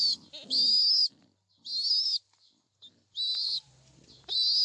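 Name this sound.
pigeon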